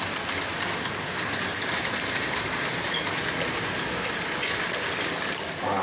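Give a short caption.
HO-scale model train running on the layout.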